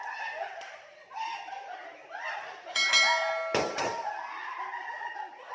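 Balloons being squeezed between bodies: a short rubbery squeal about three seconds in, then two sharp balloon pops in quick succession, amid laughter and shouting.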